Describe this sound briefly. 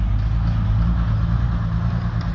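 A motor vehicle's engine running with a low, steady note.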